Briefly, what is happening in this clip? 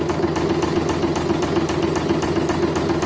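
CNY computerized embroidery machine stitching a test design.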